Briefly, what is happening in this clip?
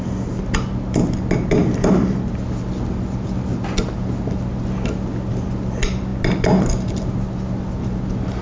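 Hex key and hex driver tightening screws in the metal brackets of an aluminium extrusion chassis.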